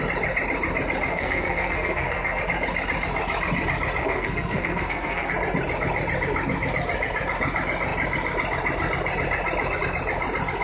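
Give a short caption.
An engine running steadily at idle.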